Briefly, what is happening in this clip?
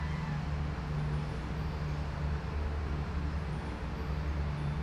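Steady low engine drone, as of road traffic or a motor running nearby, holding at an even level throughout.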